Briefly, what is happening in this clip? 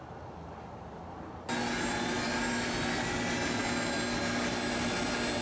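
Homemade jet engine rig built on a T3 turbocharger, with an electric leaf blower blowing start air into its compressor, running loud and steady with a steady whine.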